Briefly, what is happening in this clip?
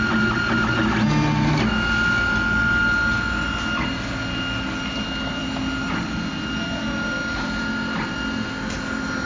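Prusa i3-style 3D printer running: its stepper motors hum in shifting pitches as the axes move, over a steady high whine.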